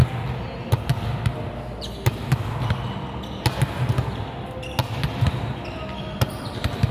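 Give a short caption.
Volleyball rally on a hard indoor court: repeated sharp slaps of the ball off players' hands and arms, and thuds of it and of feet on the floor, echoing in the hall.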